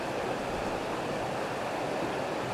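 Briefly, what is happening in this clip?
Shallow rocky stream flowing over stones in riffles: a steady, even rush of water.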